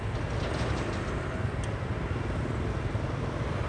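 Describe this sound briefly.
Steady low rumble of motorbike and car traffic at a busy intersection, with several short horn toots from passing vehicles.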